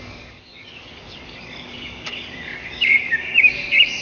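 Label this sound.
birds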